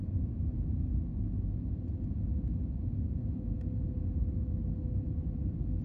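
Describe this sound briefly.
Steady low rumble of cabin noise inside an Airbus A320neo (A320-251N) descending on approach: its CFM LEAP-1A turbofan engines and the airflow over the fuselage, heard from a seat just behind the wing. A faint steady hum sits over the rumble throughout.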